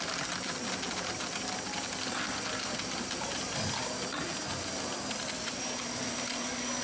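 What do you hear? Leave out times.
Electric countertop blender running on a jar of fresh fruit juice.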